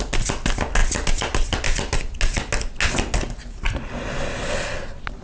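A deck of oracle cards being shuffled by hand: a rapid run of crisp card clicks for about four seconds, then a softer sliding rustle as the cards settle.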